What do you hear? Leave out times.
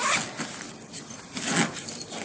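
Clicks and scrapes from handling small metal trailer parts.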